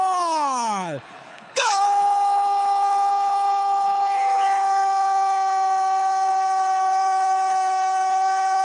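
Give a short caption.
A football commentator's long, held goal cry.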